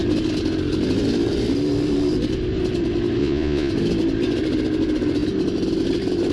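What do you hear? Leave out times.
Big-bore two-stroke single-cylinder Maico dirt bike engine pulling along a trail under fairly steady throttle, its pitch rising and falling only slightly.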